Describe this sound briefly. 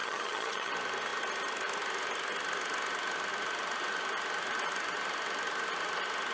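Film projector running: a steady mechanical whirring and clatter with a constant high tone, unchanging throughout.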